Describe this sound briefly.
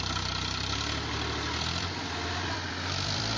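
Powertrac Euro 50 tractor's diesel engine running steadily.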